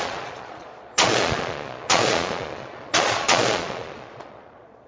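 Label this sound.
gunshot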